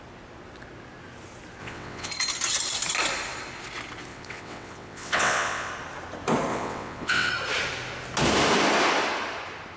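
Metal clinks and clunks under the pickup's hood, then the steel hood of the 2001 GMC Sonoma slammed shut about eight and a half seconds in, the loudest sound, with a ringing decay.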